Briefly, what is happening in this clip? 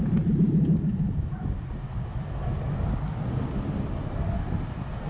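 Road traffic noise.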